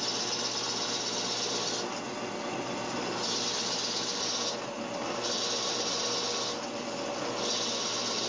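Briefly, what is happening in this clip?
A drill press boring into a block of wood.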